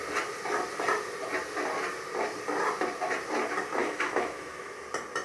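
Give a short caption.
Slotted spatula scraping and tapping against the inside of an aluminium pressure cooker while masala is stirred and fried in oil.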